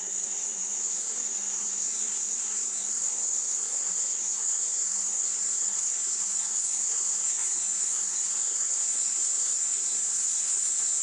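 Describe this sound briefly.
Toyota MR2 Spyder's 1.8-litre four-cylinder engine heard from inside the cabin, running under load as the car accelerates.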